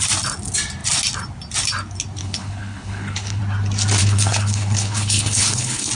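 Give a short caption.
Two dogs playing on gravel: paws scrabbling and crunching the gravel in short bursts, mixed with the dogs' playful vocal noises.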